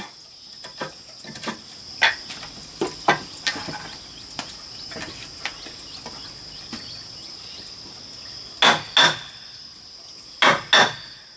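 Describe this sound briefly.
Hammer striking a chisel into a wooden beam to cut a mortise: sharp knocks in quick runs of three to five.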